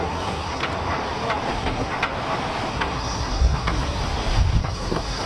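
Hudswell Clarke 0-6-0 tank engine 'Thomas' rolling slowly with steam hissing from its open cylinder drain cocks, with irregular sharp clicks from the engine and rails. A higher, steadier hiss joins about two and a half seconds in.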